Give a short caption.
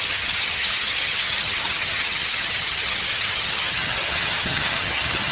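Mountain waterfall cascading down a rock face: a steady, even rush of falling water.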